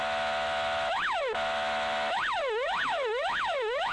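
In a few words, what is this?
siren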